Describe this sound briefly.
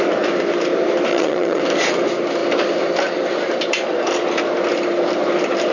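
Vintage Lisbon electric tram running along its rails, heard from inside the car: a steady hum with the wooden body rattling and clicking throughout.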